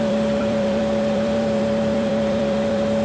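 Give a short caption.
Fendt tractor pulling a seed drill across ploughed ground at an even working speed: a steady drone with a constant high whine that does not change.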